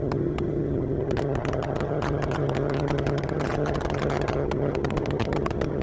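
Yamaha R15 V4 motorcycle's single-cylinder engine running through a full-system aftermarket exhaust at fairly steady revs while riding, the pitch rising and dipping slightly.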